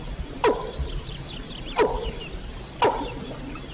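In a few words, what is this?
rail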